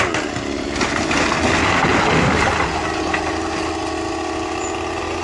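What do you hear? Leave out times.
Two-stroke chainsaw cutting through a dead tree trunk.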